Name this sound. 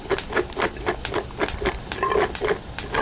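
cooking pot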